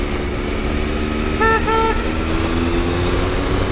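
Motorcycle engine running at road speed under heavy wind rumble on the camera microphone, its note easing slightly lower. About one and a half seconds in, two short beeping tones sound one right after the other.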